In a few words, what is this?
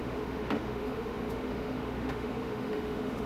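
room hum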